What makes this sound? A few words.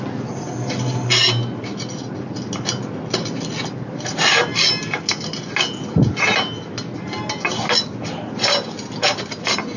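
rusty metal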